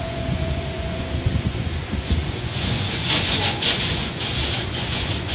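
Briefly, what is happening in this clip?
Automatic car wash heard from inside the car: spinning cloth brushes rubbing over the body and windshield with a steady low rumble.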